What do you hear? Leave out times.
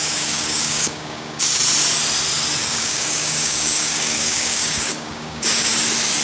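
Compressed-air paint spray gun hissing as it lays on gloss black single-stage paint.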